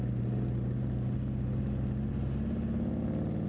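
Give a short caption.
Car engine heard from a camera mounted on the car's flank, pulling along under power.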